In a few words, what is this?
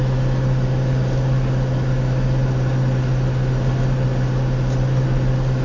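tractor engine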